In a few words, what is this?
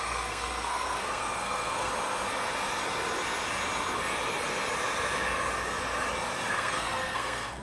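heat gun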